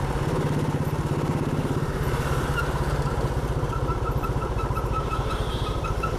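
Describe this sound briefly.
Motorcycle engine running steadily while riding.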